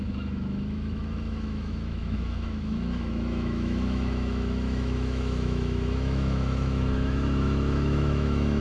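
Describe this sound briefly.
ATV engine running while the quad rides along a trail.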